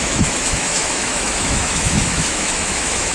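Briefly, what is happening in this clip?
Heavy rain falling steadily, with a few louder drop taps scattered through it.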